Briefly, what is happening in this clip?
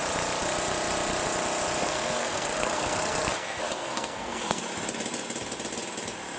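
A Jiffy ice auger's Tecumseh AV520 two-stroke engine running hard, its throttle opened and eased several times.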